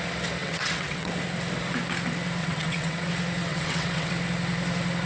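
Volkswagen 1.2 TSI (CJZA) four-cylinder turbo petrol engine in a Golf VII idling steadily, with an even low hum. A couple of sharp knocks come about half a second in.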